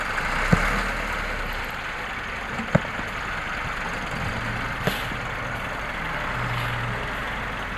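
Tractor engine running steadily while its front loader works, with four sharp knocks in the first half.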